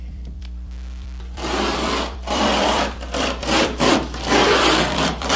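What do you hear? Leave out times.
Masking tape being peeled off a stained cedar-strip kayak hull.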